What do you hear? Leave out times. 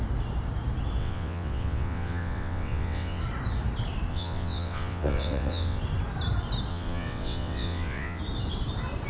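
A songbird singing two fast runs of high, downward-sweeping notes, with other scattered bird calls in between, over a steady low rumble.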